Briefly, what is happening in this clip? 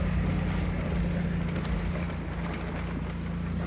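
Vehicle engine and tyres on a rough dirt and gravel road, heard from inside the cabin. The engine note rises and falls with the throttle, and there are a few sharp knocks and rattles from the bumpy track.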